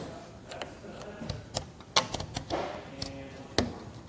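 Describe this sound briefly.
Scattered light clicks and taps of rubber and plastic as the bike rack's anti-sway strap is wiggled and pulled free around the tire.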